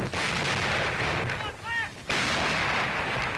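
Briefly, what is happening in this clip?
Twelve-inch railway howitzers firing.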